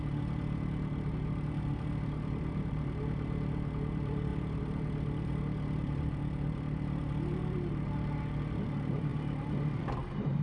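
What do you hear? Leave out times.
Race car engine idling steadily, heard from inside the stripped cabin.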